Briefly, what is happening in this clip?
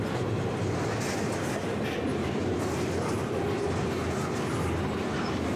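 Double-stack intermodal container cars (TTX well cars) rolling past close by: loud, steady rolling noise of steel wheels on the rails, with repeated clicks.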